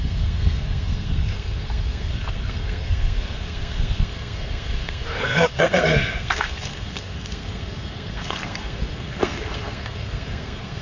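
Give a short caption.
Low, fluctuating rumble of wind on the microphone, with water sloshing as a hooked bullfrog is pulled in through shallow muddy water by a wading angler.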